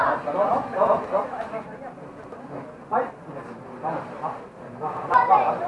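Voices calling out in a boxing gym, loudest at the start and again near the end. A few short sharp knocks come through the quieter middle, with a crisp one about five seconds in.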